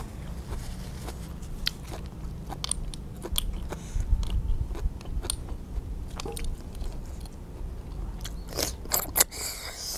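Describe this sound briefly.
Close-miked chewing and sucking: river snails being sucked from their shells and chewed.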